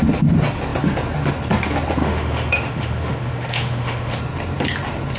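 Eating at a table: chopsticks and a spoon clicking against a ceramic ramen dish, with chewing. A few soft low thumps near the start, then scattered light clicks.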